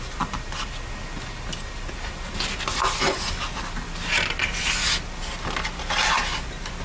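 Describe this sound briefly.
Glossy pages of an album photobook being turned and handled: scattered soft paper swishes and rustles, with the odd light tap.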